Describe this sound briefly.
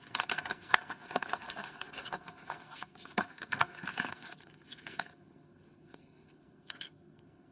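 Close handling noise.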